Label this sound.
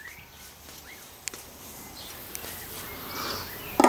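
water splashing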